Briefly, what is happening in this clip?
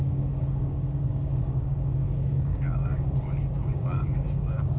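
Car cabin sound while driving at speed.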